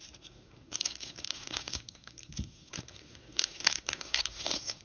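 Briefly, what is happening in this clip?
Scissors cutting open a foil trading-card pack, the foil wrapper crinkling in several short bursts as it is handled and opened.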